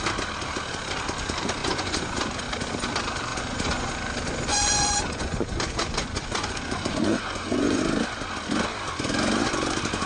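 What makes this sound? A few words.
motorcycle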